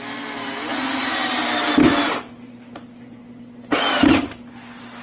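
Cordless drill driving wood screws into a wooden frame. The motor whines for about two seconds, rising in pitch and getting louder as the screw goes in, and ends in a sharp knock. A second, shorter run about four seconds in also ends in a knock.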